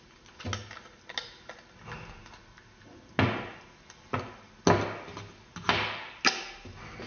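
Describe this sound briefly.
Irregular knocks, clicks and short scrapes of a stainless steel manual salt and pepper grinder's body, caps and refill jar being handled and set down on a wooden tabletop.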